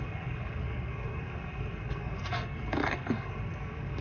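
Steady low room rumble with a faint soft rustle a little past halfway; a woman says 'all right' near the end.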